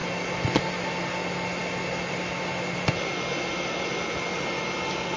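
Steady fan hiss and hum of running equipment, with a low steady tone and fainter higher whining tones over it. Two light clicks, about half a second in and about three seconds in.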